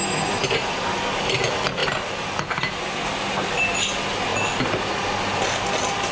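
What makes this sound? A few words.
coffee machine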